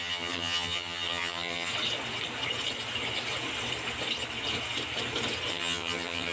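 Tap water running steadily into an aluminium pot of water in a sink, with a hand swishing and rubbing raw meat in the water as it is rinsed.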